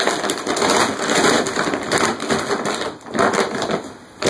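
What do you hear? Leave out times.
Crinkling and rustling of an empty plastic dog food bag as a dog moves about inside it, nearly continuous.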